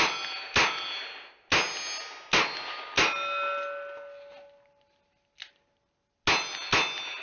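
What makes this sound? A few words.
gunshots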